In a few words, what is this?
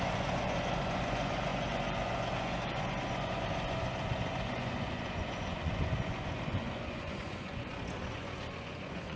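truck engine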